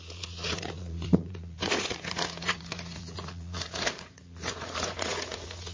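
White plastic poly mailer crinkling and rustling in irregular bursts as it is cut open with scissors and pulled apart by hand, over a low steady hum.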